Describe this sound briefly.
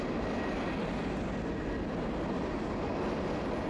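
Freight train cars rolling past, with continuous wheel-on-rail clatter.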